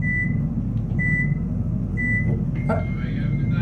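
Elevator emergency phone beeping, a short high beep about once a second, while a call from the security desk is open on the line. Near the end the beeps give way to a longer steady tone and a faint voice, over a low steady hum in the car.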